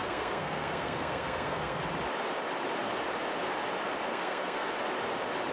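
Waterfall and rushing stream water, a loud steady roar of falling and churning water.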